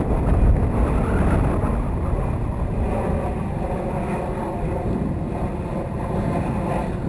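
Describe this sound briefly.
Wind buffeting the microphone of a kayak-mounted camera, with water moving against the kayak's hull underneath.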